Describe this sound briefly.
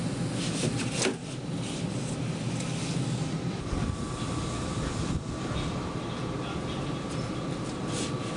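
Tram running on its track, a steady mechanical rumble.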